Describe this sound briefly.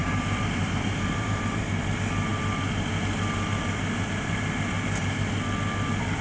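Diesel engines of an asphalt paver and a dump truck tipping asphalt into its hopper, running steadily.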